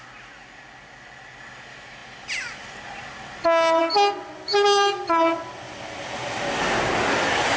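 Two-tone horn of a DRS Class 68 diesel locomotive, sounded about three and a half seconds in as four short blasts alternating between two pitches. The double-headed Class 68s then run in, their noise growing steadily louder.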